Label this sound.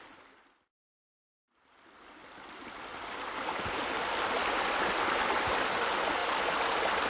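running water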